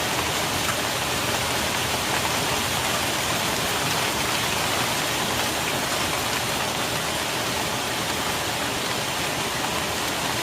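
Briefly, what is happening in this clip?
Steady rain falling on plant leaves: an even hiss with an occasional sharper drop tick.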